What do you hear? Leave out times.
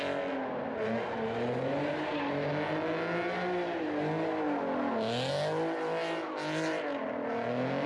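A car engine revving up and dropping again over and over while the car does donuts, with tyre squeal at times.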